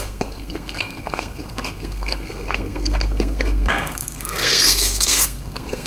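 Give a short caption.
A man chewing and biting into a KFC Smoky Red chicken leg, with wet mouth clicks throughout and a few louder bites spaced through the stretch.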